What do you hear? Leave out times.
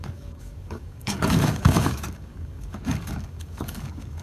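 Rustling and light rattling as a pet rabbit moves about its wire cage.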